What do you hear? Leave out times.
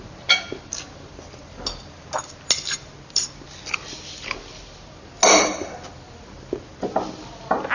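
Metal spoon and fork clinking and scraping against ceramic plates while eating fried rice, in scattered light clicks.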